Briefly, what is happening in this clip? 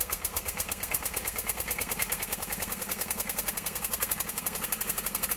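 Small electric gear motors of a homemade toy tractor running.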